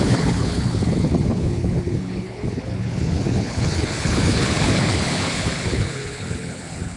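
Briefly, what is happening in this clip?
Sea surf breaking on a sandy beach, a continuous wash of waves, with wind buffeting the microphone.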